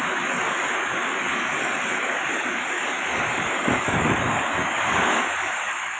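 Surf breaking and washing up a sandy beach in a steady rushing hiss, with wind buffeting the microphone about three and a half seconds in. The wash dies down toward the end.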